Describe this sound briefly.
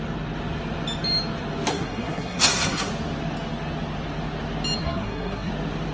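Beko dishwasher's touch control panel giving short, faint high beeps as its buttons are pressed.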